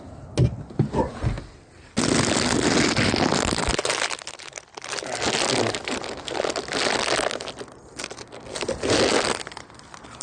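Three bursts of rough crinkling and rustling: the first about two seconds in and lasting about two seconds, the second a little over two seconds long, and a short last one near the end.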